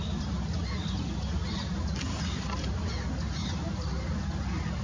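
Black-headed gulls calling: faint, scattered short high cries from the flock over a steady low rumble.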